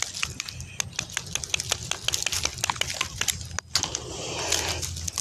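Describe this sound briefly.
A clump of grass being pulled out of the ground by hand.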